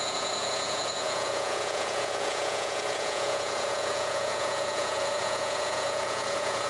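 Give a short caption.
Bridgeport milling machine running, its precision boring head turning in the bore of a 1980 Yamaha DT100 two-stroke cylinder and taking a boring cut: a steady high-pitched machine whine made of several held tones.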